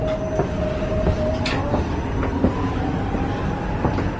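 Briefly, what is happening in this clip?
Newag 14WE electric multiple unit pulling away, heard inside the passenger car.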